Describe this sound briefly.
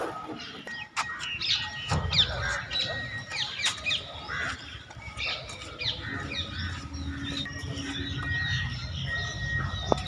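Birds chirping in many short calls, with crows cawing among them.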